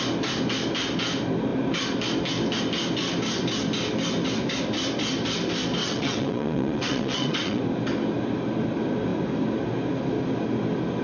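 Forging press running while its flat dies squeeze a red-hot billet to set the forge welds: a steady mechanical hum with a fast ticking on top, about four or five ticks a second, that stops briefly twice and then again near the end.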